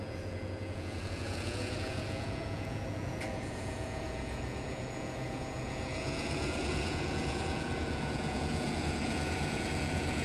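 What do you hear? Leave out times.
Diesel freight train.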